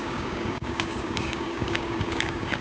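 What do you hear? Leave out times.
Plastic dog-treat pouch crinkling and crackling as hands tear it and pull it open: an irregular scatter of sharp crinkles over a steady low hum.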